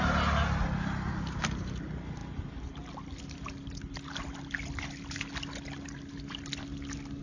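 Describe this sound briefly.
Hands splashing and sloshing in shallow muddy water, with many small clicks and drips.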